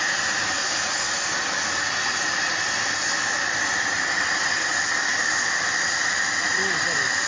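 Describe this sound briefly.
Plasma torch of an Apmekanic SP1530 CNC cutting machine cutting through steel plate.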